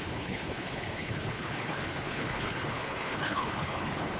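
Steady rushing outdoor background noise, with a faint brief high chirp about three and a half seconds in.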